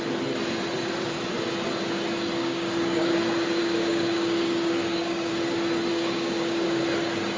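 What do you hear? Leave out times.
Cleanfix RA 660 Navi robotic scrubber-dryer running.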